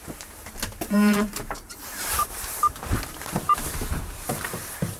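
A door being handled and footsteps through an entryway, with scattered clicks and knocks. About a second in there is a short, loud buzzing tone, and a few faint high beeps come around the middle.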